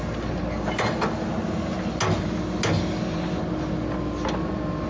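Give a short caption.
JCB 3DX backhoe loader's diesel engine running steadily under hydraulic load, a constant drone with a held hum, while it swings and digs soil.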